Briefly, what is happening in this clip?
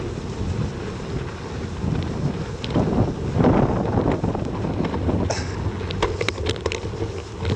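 Wind rushing over the microphone of a camera moving fast along a snowy woodland trail, with a steady low rumble from riding over the ground and a few sharp clicks and knocks.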